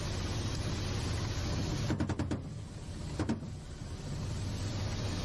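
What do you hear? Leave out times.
Ka-52 attack helicopter heard from inside the cockpit: a steady, loud engine and rotor drone.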